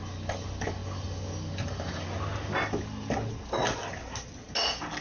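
Wooden spoon beating an egg into creamed cake mixture in a glass mixing bowl: soft stirring with scattered clicks, and a few sharper knocks of the spoon against the glass in the second half, the loudest near the end.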